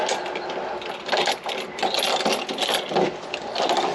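Clicks and rattles from a house's front door being unlocked and its knob and latch worked, as the door is opened. The clicks come irregularly, in small clusters through the whole time.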